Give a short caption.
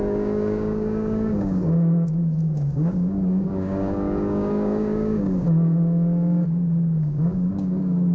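Honda Integra DC2's four-cylinder engine heard from inside the cabin, under load with a steady drone. Its pitch climbs several times as it revs up, dipping briefly between climbs.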